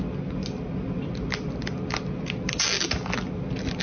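Packaging being opened by hand: scattered crackles and clicks, with a louder crinkling, tearing burst about three seconds in.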